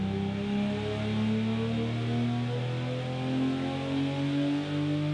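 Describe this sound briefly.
Custom V12 LS engine, a 750-horsepower twelve-cylinder built from LS parts, on the dyno in a full-throttle pull.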